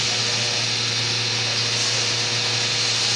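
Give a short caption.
Industrial ring-forming press machine running with a steady low hum and a constant hiss while the steel ring is heated before pressing.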